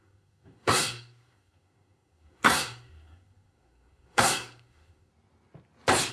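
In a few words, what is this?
punches on mitt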